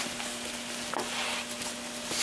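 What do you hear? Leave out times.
A pug chewing and mouthing a plush squeaky toy.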